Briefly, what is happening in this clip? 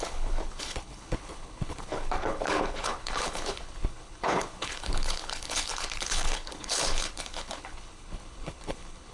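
Plastic wrapping and a foil trading-card pack crinkling and tearing in a series of short rustles as the pack is torn open.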